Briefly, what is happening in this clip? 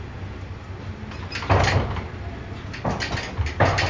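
The collapsible steel lattice gate of a 1940s Otis goods lift is slid by hand, rattling and scraping in several pushes.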